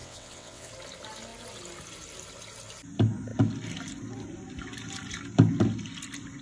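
Hand swishing and rubbing red lentils in a steel bowl of water to wash them, with several splashy sloshes starting about halfway in, the loudest near the end.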